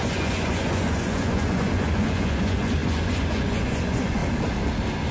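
Loaded freight wagons rolling past close by: a loud, steady rumble of steel wheels on rails, with repeated clacks as the wheels cross rail joints.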